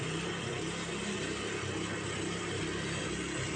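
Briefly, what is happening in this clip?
Petrol engine of a Weibang lawn scarifier running steadily under load as it is pushed across the lawn, its blades cutting into the turf.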